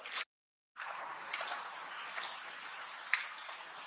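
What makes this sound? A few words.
insects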